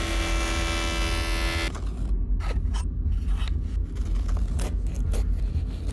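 Band saw cutting a block of wood, a steady whine with several tones that stops about one and a half seconds in. Then a run of short, uneven scraping strokes of hand tools on wood as a chisel carves a wooden speargun grip, over a steady low rumble.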